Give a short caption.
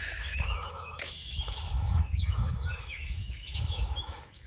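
Wind buffeting the microphone as a gusty low rumble.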